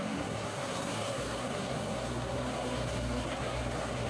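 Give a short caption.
Caterpillar tracked excavator's diesel engine running steadily under working load, with a whine from the hydraulics whose pitch steps up and down as the boom and bucket dig, lift and dump soil.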